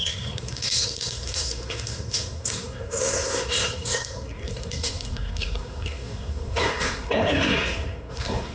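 Boiled crawfish being peeled and eaten close to the microphone: shells crackling and snapping between the fingers, with chewing. About seven and a half seconds in there is one louder burst of noise that lasts about half a second.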